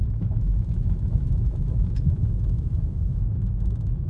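Steady low rumble of a car rolling slowly over a gravel drive, heard inside the cabin, with a few faint ticks.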